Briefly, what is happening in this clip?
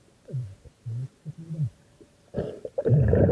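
Muffled underwater gurgling and bubbling picked up by a submerged camera, in irregular bursts, with two louder stretches.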